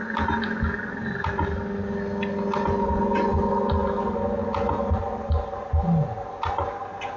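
Sharp clicks from a computer being operated, about one every second or two and often in quick pairs, over a steady electrical hum.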